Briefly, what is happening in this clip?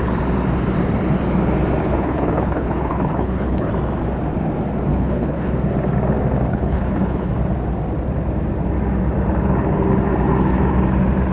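News helicopter hovering and circling close overhead: the steady drone of its main rotor and turbine engine, growing a little louder and softer as it turns.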